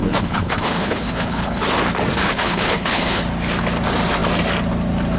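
Steady engine hum of a portable generator running, with irregular rustling and shuffling as gear and plastic-wrapped bags are moved around.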